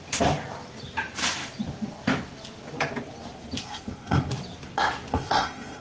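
Irregular sharp clicks and knocks of hand roti-making, from bangles, a steel bowl and a rolling pin, with the two loudest knocks about five seconds in.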